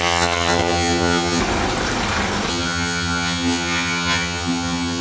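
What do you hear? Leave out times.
Automatic carpet-washing machine running, its spray jets gushing water onto a carpet turning on the rollers.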